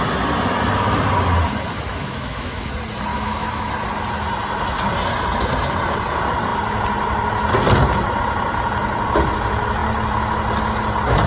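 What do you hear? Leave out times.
Autocar WXLL garbage truck with a McNeilus front-loader body and Curotto Can cart arm running, its engine revving up and down as the arm works.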